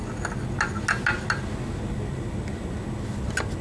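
Glass stirring rod ticking lightly against a glass beaker while stirring: four small clinks about a second in and one more near the end.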